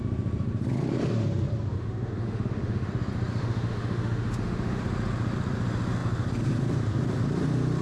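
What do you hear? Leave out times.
Road traffic.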